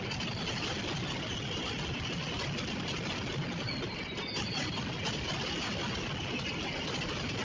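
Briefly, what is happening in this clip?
Mascletà firecrackers: a dense, unbroken barrage of bangs coming so fast that they run together at a steady level, with high wavering whistles over them.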